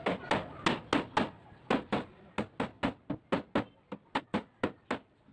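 Rubber mallet striking a wooden chair frame, knocking its joints together: a quick run of about twenty sharp knocks, three to four a second, growing softer in the second half and stopping shortly before the end.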